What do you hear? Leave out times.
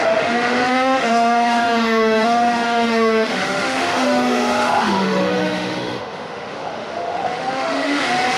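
Several IMSA GT and prototype race cars' engines passing one after another through a corner. Their overlapping engine notes keep rising and falling in pitch.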